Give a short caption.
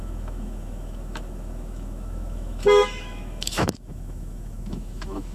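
2006 BMW Z4 3.0i's 3.0-litre inline-six idling steadily on a cold start, heard from inside the cabin, with scattered light clicks.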